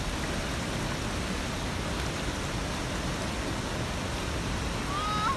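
Upper Kern River rushing over boulders and rapids, a steady wash of water noise. A brief high, wavering call cuts in about four and a half seconds in.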